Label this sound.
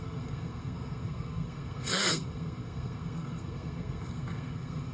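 hum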